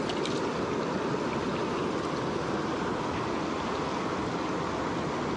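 Steady rush of fast-flowing river water through a shallow riffle.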